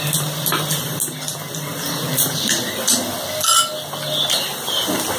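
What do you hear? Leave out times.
Metal spoon clinking and scraping against a plate during a meal of rice eaten by hand, with scattered light clicks of eating, over a low steady hum.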